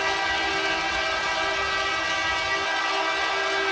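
A steady, unbroken horn blast with several tones sounding together at an even loudness.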